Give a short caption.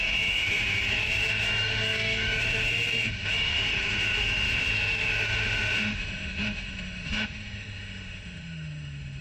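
Formula Mazda race car's rotary engine at full throttle, heard from the cockpit.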